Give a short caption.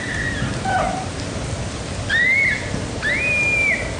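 Young British shorthair kittens mewing: four short, high, arched mews.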